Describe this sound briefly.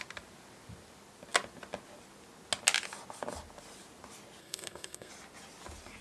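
Light scattered clicks, taps and rustles of fingers pressing a plastic bezel onto a Kindle e-reader and handling the device.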